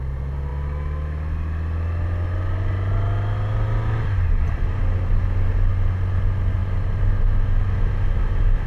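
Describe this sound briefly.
BMW K1100LT's inline four-cylinder engine running under way.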